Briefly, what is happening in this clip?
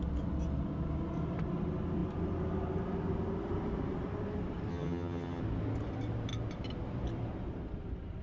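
Steady low rumble with a faint hum, typical of nearby motor traffic. Scattered light clicks and clinks of cutlery and shells on plates sit on top of it.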